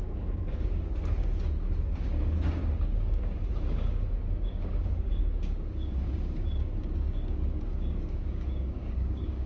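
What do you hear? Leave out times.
Volvo B7TL double-decker bus heard from inside the passenger saloon while it drives: its six-cylinder diesel engine gives a steady low rumble.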